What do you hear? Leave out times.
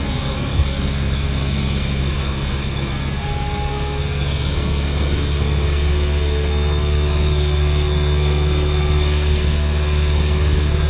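Cessna 172SP Skyhawk's four-cylinder Lycoming engine and propeller drone steadily in flight, heard inside the cabin.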